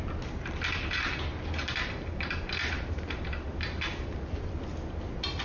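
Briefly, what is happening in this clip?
Wooden activity-cube toy clacking and rattling in irregular bunches as a baby's hand knocks its beads and pieces, with a steady low hum underneath.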